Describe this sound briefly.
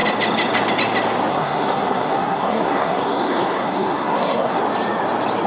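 Insects shrilling steadily at high pitch over a steady background hiss.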